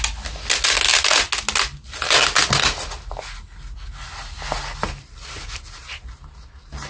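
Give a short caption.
A fabric tool roll being lifted and opened.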